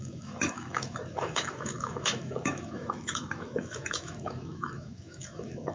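Close-miked chewing of barbecue rib tips: soft, wet mouth sounds with many short sharp clicks and smacks at an irregular pace.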